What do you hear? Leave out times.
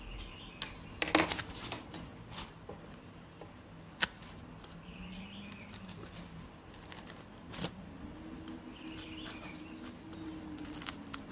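Scissors snipping through a thin foam sheet in short, irregular cuts, a few of them sharp and louder.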